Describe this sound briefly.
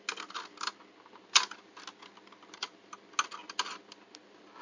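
Hands unpacking a die-cast model car with scissors: scattered clicks, snips and crinkling of plastic and tape, in short clusters with pauses between.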